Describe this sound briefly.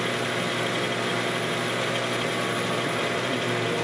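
Metal lathe running steadily with its spindle at about 600 rpm, the motor and gear train giving an even whine of several fixed tones.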